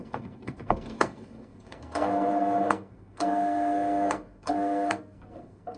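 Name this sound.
drill press motor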